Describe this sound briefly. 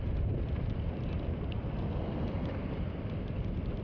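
Wind rumbling on the microphone of a camera on a moving bicycle, mixed with road noise from the tyres on cracked pavement.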